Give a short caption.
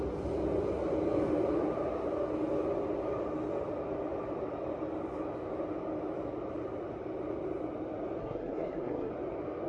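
Steady running noise inside a Downtown Line metro car, a rumble with a motor hum, heard from the cabin. It eases off over the last part as the train slows for a station.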